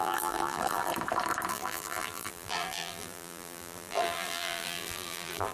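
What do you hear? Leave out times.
Glass canning jars clinking and knocking as thick barbecue sauce is ladled through a plastic funnel into them, with liquid dripping and pouring.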